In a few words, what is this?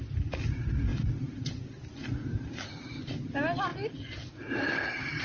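wind noise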